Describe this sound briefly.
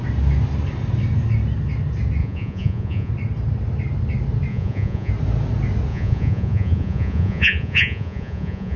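Yellow-vented bulbul chirping in several short, rapid runs of high notes, over a steady low hum.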